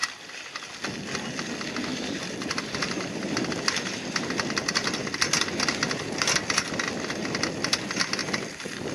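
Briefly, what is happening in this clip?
Bicycle tyres rolling over a sandy gravel path: a dense, steady crunching crackle with a rushing undertone.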